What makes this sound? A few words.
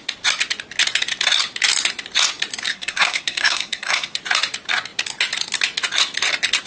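utility knife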